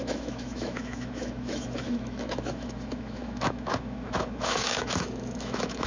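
Collapsible plastic camping stool being twisted back together by hand: light rustling, then a run of sharp plastic clicks and scrapes from about three and a half seconds in, with the loudest snap near the end as its sections clasp together.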